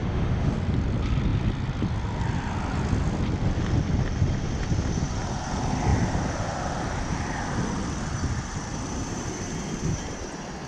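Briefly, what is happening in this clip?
Wind rumbling on the microphone of a moving road bike's onboard camera, with steady road noise.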